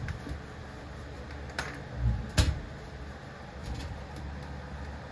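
Plastic clicks and knocks of hands working at a Lasko box fan's glued-on switch, with a low thump and then one sharp click about two seconds in.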